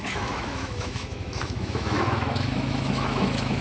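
A small engine running steadily, its low even hum growing stronger about halfway through.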